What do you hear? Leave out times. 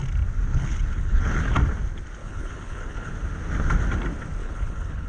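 Sailboat under sail: wind buffeting the microphone in a steady low rumble.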